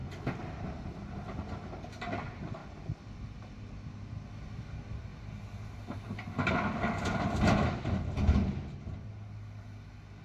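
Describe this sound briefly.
Volvo EC210 crawler excavator's diesel engine running steadily under hydraulic work while loading rock into a dump truck, with stones clattering and knocking at intervals.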